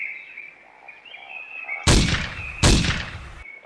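Birds chirping, then two loud gunshots about a second apart in the middle, each trailing off before the sound cuts off abruptly.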